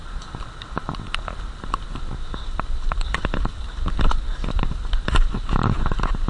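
Raindrops tapping irregularly on an action camera's sealed waterproof housing, heard muffled through the case, with a duller knock about five and a half seconds in.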